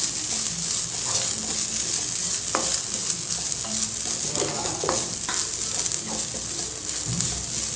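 Wooden spatula stirring and scraping grated coconut, shallots, fennel seeds and cinnamon as they dry-roast in a nonstick pan, with short scrapes and knocks over a steady sizzling hiss.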